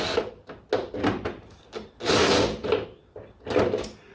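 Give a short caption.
Photocopier parts being handled and pried apart: irregular knocks, scrapes and rattles of plastic and metal, with a few longer scraping rasps.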